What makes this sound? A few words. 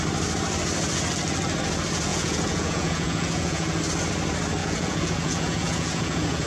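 engine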